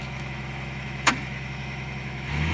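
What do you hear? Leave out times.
Caterpillar 345 excavator's diesel engine running steadily.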